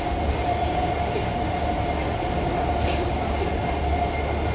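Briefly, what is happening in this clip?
Cabin running noise of a Siemens C651 MRT train travelling along the line.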